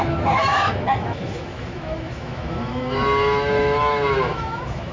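A rooster calls briefly about half a second in, then a young calf moos once for about a second and a half, the call dropping in pitch as it ends.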